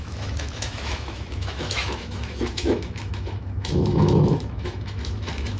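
Dog eating dry kibble from a plastic bowl, with scattered small crunches and clicks, and a brief, low dog vocalization about four seconds in.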